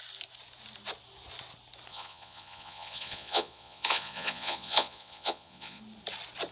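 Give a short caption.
Hands squeezing, pressing and pulling apart a thick brown slime, giving many irregular sticky crackles, pops and tearing snaps.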